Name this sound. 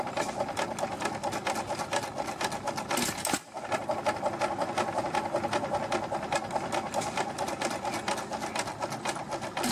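stationary engine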